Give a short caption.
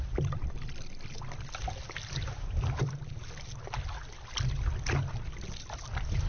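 Canoe being paddled, heard through a GoPro mounted in the hull: paddle strokes and splashing water, with a low wind rumble on the microphone and clunks of the paddle against the gunwale carried through the boat.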